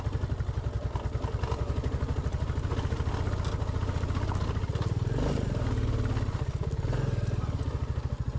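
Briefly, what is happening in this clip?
Royal Enfield Classic 350's single-cylinder engine running with an even run of firing pulses.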